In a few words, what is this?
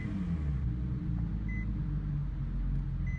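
car engine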